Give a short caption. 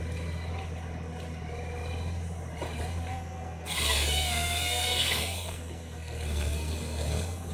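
Timberjack forestry harvester at work: its diesel engine runs steadily under scattered knocks and cracks from the harvester head gripping and feeding stems.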